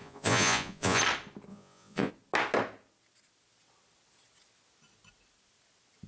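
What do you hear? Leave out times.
Hammer blows on a socket, driving a 3D-printed plastic gear onto a keyed motor shaft: about nine sharp strikes.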